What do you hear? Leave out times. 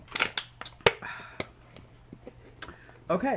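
A plastic water bottle being handled and drunk from while a tablet is taken.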